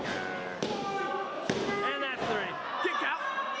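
Pin count in a wrestling ring: two sharp slaps on the ring mat about a second apart, the referee's count cut off before three by a kickout, with voices shouting over it.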